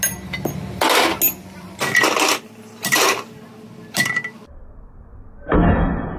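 Hand hammering on a scrap engine block's cylinder liners. It starts with a few sharp, ringing metal taps, followed by several clattering knocks about a second apart. About five and a half seconds in, a sledgehammer lands one heavy blow on the block with a deep thud that dies away.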